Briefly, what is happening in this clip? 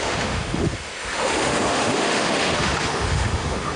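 Small ocean waves breaking and washing through shallow surf.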